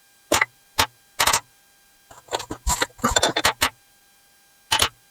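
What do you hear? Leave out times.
Brass mallet tapping a steel workpiece down in a milling-machine vise to seat it.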